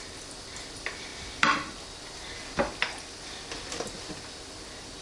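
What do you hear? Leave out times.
Clinks and knocks of a glass olive oil bottle and metal rotisserie spits against a glass baking dish and tiled countertop as oil is poured and brushed over a roast.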